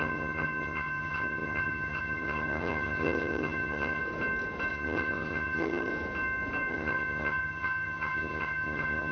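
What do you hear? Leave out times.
Amtrak Auto Train auto rack cars rolling slowly past, their wheels knocking and rumbling over the rail joints with scattered clicks. A steady high-pitched squeal sits over the rolling noise and does not change.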